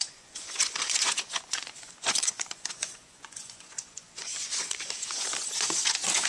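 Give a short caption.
Plastic parts bags and packing crinkling as hands rummage through them.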